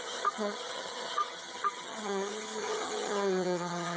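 Upright vacuum cleaner running on a recliner's seat cushion with a steady whine, with a few sharp knocks in the first two seconds as the machine is handled against the chair. A lower, wavering hum joins from about halfway.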